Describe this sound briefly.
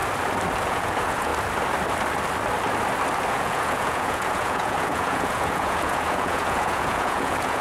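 Heavy rain pouring steadily, a dense even hiss of drops hitting the ground and surfaces.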